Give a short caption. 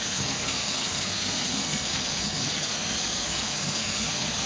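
Heavy rain falling steadily during a thunderstorm.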